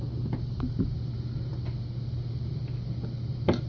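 A few light clicks and taps of a lock plug and its small metal pins being handled and set into a wooden pinning tray, with a sharper click near the end, over a steady low hum.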